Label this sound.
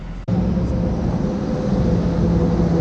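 engine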